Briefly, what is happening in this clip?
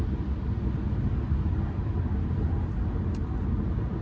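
Car driving at freeway speed, heard from inside the cabin: a steady, low road-and-tyre drone.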